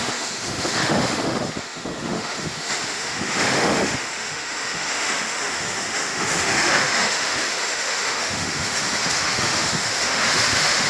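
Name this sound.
rainstorm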